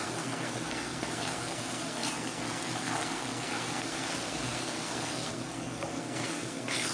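Sugar syrup and ghee bubbling in a frying pan on the gas, with ground chana dal being stirred in by a silicone spatula, giving a steady sizzle with a few faint scrapes.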